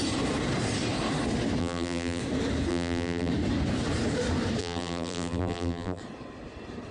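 Double-stack intermodal freight train's container-laden well cars rolling past at close range: a loud, steady rumble of wheels on rail with occasional clacks. The noise drops off sharply about six seconds in as the last car goes by.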